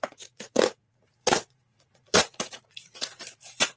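Cardboard mailer being torn open by hand, a strip ripped off it in several short, sharp rips.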